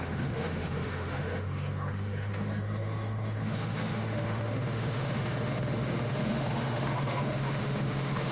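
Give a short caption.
A moving bus heard from inside: the engine's steady drone and road noise, with horn toots.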